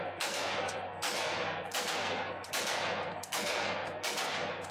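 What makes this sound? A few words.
rifle gunfire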